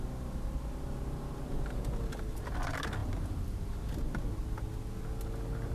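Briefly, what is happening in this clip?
Renault Clio 1.9 D's naturally aspirated diesel engine heard from inside the cabin, run hard under full throttle: its pitch climbs again and again, each time dropping back as the next gear goes in. A few sharp knocks cut in along the way. The little 64-horsepower engine is at its limit.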